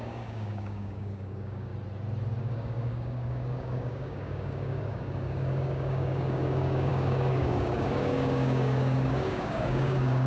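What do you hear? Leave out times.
Heavy truck's diesel engine running, its pitch rising and falling with the throttle.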